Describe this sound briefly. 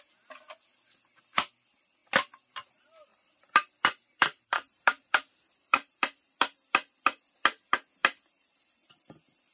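Sharp blows of a tool striking wood: scattered strikes.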